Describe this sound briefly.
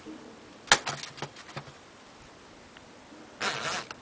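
Metal clicks and rattles of an 8 mm hex key jammed in a cordless drill's chuck jaws as the drill and key are handled.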